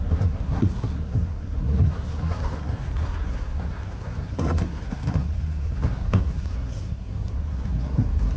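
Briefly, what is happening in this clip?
Rain falling.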